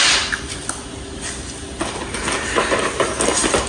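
A short, sharp rustle of a paper instruction sheet just after the start, then quiet handling noise with a few faint clicks as a coiled string-light cord is lifted from its cardboard box.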